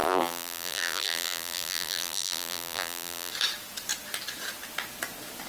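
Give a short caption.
Hands handling small cosmetic products and their packaging: scattered clicks, taps and brief rustles.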